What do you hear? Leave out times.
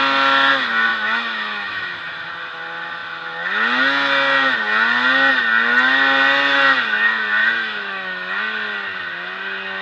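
Snowmobile engine running hard close up, its pitch climbing and holding steady as the throttle opens.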